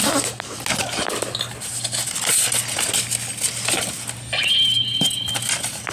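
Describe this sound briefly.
Paper cutouts rustling and crinkling with irregular clicks and scrapes of handling close to the microphone.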